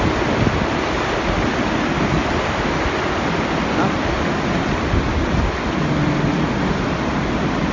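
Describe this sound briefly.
Steady rushing of a fast mountain river running over stones, swollen with snowmelt.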